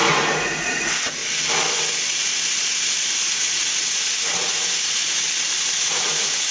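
Steam venting from a narrow-gauge steam locomotive: a loud, steady hiss that comes on about one and a half seconds in and holds level.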